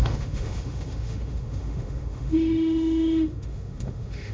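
A vehicle horn sounds one steady note for about a second, midway through, over the low rumble of slow city traffic and the car's engine, heard from inside the car.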